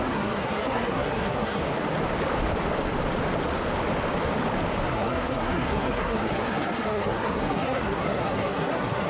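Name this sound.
stream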